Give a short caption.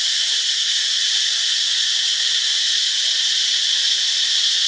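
A steady, high-pitched chorus of forest insects, like cicadas, droning without a break.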